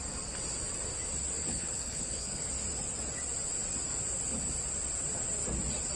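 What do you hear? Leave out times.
Steady, high-pitched chorus of insects buzzing in trees, with a faint low rumble beneath.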